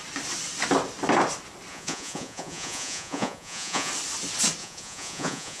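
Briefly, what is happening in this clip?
Thick reinforced polyethylene pond liner (Dura-Skrim) rustling and crinkling as it is pulled and smoothed by hand, in irregular scrapes with a few sharper crackles.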